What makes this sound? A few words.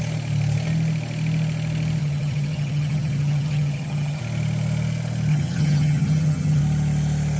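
excavator engine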